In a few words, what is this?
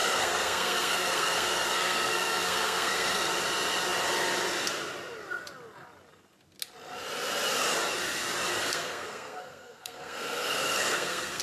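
hair dryer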